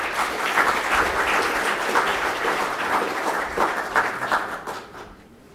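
Large seated audience applauding, the clapping dying away about five seconds in.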